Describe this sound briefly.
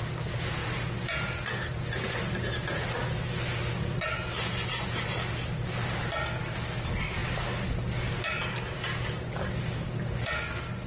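Egg batter frying on a flat-top griddle with a steady sizzle, over a low steady hum.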